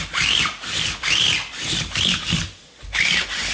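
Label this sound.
card pack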